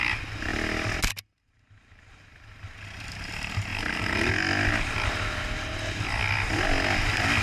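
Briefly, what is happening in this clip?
Dirt bike engine revving up and down as the bike is ridden hard, with heavy wind rumble on the helmet-mounted microphone.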